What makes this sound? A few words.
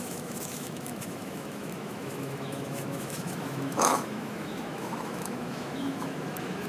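cat eating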